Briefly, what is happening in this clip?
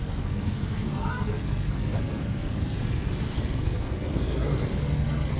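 Steady low rumble of a running motorcycle engine and road traffic, with indistinct voices of bystanders in the background.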